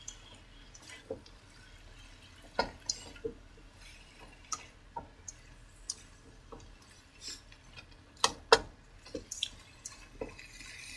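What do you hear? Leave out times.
A spatula tapping and scraping against a nonstick wok as chayote strips and ground meat are stir-fried, in scattered irregular knocks.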